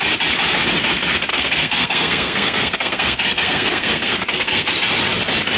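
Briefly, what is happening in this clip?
Loaded coal hopper wagons of a freight train rolling past close by at about 45 km/h: a steady, unbroken clatter of wheels on the rails.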